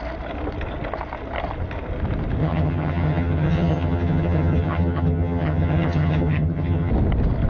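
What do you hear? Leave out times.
Wind buffeting the microphone of a bicycle-mounted action camera while riding, over a heavy low rumble from the tyres and road, with scattered clicks and rattles from bumps.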